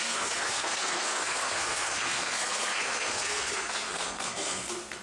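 Audience applauding, a dense clatter of many hands that starts abruptly and dies away near the end.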